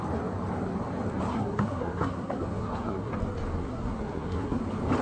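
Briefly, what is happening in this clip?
Small narrow-gauge park train running along its track: a steady rumble of wheels on rails, with a few clicks as it passes over rail joints.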